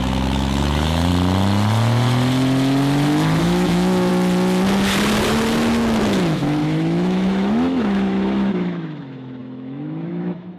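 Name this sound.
dragster engine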